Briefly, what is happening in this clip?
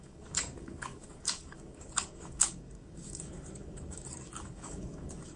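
Close-up eating sounds of a man chewing pork curry and rice: wet chewing with many sharp lip smacks and mouth clicks throughout.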